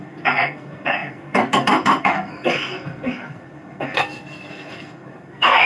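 A metal spoon clinking and scraping as ghee is scooped and put into an empty kadhai: a quick run of sharp clicks about one and a half seconds in, a single click past the middle, and a louder, longer clatter near the end.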